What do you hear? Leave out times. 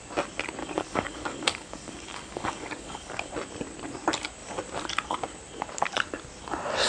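Close-miked eating sounds: chewing and biting into egg roll and chicken momos, with many irregular wet mouth clicks and smacks.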